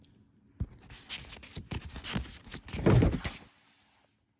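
Paper rustling as a page of a paperback book is turned and pressed flat by hand. It is a crackly rustle of about three seconds, starting about half a second in and loudest near its end.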